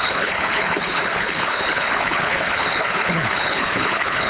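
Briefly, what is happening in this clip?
A steady, loud rushing drone.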